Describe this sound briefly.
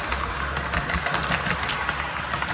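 HO scale model train, a VIA Rail diesel locomotive pulling passenger coaches, running on the track: a steady motor hum with light clicking of metal wheels over rail joints and turnouts.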